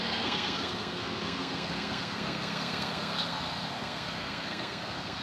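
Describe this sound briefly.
Motorbike engine running with street traffic noise around it: a steady low engine hum under a constant road noise.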